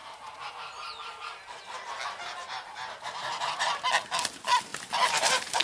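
Geese honking, many short calls close together, growing louder toward the end.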